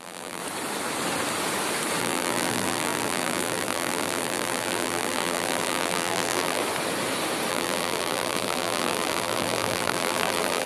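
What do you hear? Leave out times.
Swollen, muddy floodwater rushing steadily past in a stream running in spate after heavy rain.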